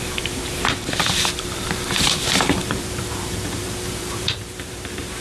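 Light handling sounds of painting with a brush on paper: a sharp click about half a second in, short scratchy rustles a little later, and another click near the end, over a faint steady hum.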